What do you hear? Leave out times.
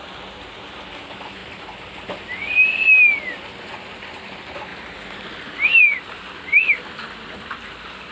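A handful of clear, high whistled notes over a steady hiss.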